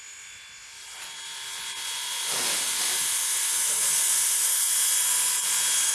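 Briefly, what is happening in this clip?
Steam locomotive hissing steam.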